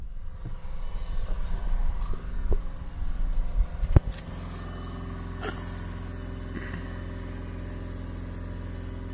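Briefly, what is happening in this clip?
Loud rubbing, scraping and knocking of a phone being handled against clothing and the car's interior trim.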